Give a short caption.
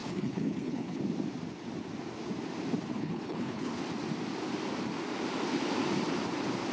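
Ocean surf breaking against a sea arch and the rocky shore: a continuous rush that swells and eases as the waves come in.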